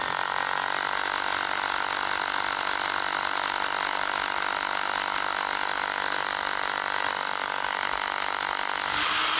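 Bosch hammer drill with a core bit running steadily as it bores a two-inch hole through a concrete curb, nearly through. Just before the end the sound turns louder and rougher.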